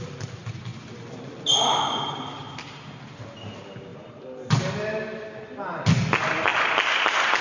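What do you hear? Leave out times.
Sepak takraw play in a reverberant sports hall: a series of sharp thuds as the ball is kicked and hits the floor, at irregular intervals.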